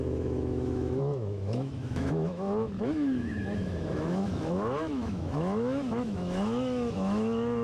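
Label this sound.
motorcycle engine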